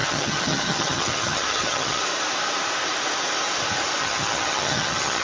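Handheld pet hair dryer blowing steadily on a dog's coat during grooming: an even, unbroken rush of air.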